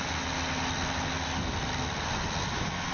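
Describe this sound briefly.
Belarus 510 tractor diesel engine.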